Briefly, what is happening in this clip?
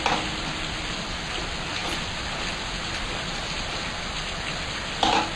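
A steady, even hiss like rain.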